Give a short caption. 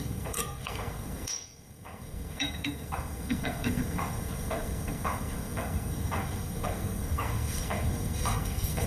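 Sharp taps of a hammer on a center punch, marking hole centres on a metal flange. The taps are scattered singly.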